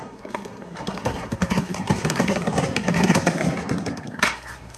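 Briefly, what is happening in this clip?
Many balls rolling and clattering down a marble run of handmade slopes and a rain gutter: a dense stream of clicks and knocks.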